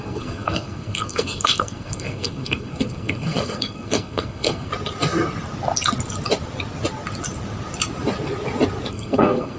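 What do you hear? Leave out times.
A person chewing food with faint, irregular wet mouth clicks and smacks.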